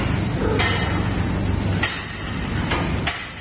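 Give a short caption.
Sows in metal gestation crates knocking against the steel bars and feed troughs as they eat: sharp metallic clanks, about six of them, over the steady drone of the barn's ventilation fans.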